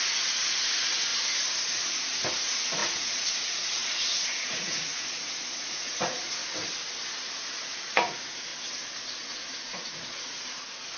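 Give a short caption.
Bell peppers, onions and diced tomatoes sizzling in a hot cast-iron skillet, stirred with a wooden spatula that now and then scrapes and knocks against the pan. The sizzle slowly dies down.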